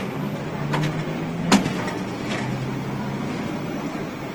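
Hong Kong tram cab noise: a steady low hum with a few sharp clicks, the loudest about two seconds in.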